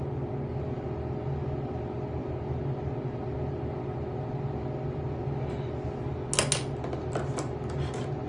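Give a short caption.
Steady low hum of room background noise.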